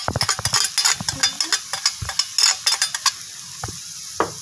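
A quick run of clinks and scrapes as seasoning powder is tipped and knocked out of a glass bowl into a wok of snails. From about three and a half seconds in, only a faint steady sizzle is left.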